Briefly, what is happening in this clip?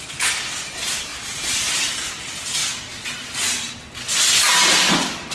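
Scrap copper wire and tubing clattering and clinking as it is handled and sorted on a pile. The metal rattles and knocks irregularly throughout, with a few louder clanks.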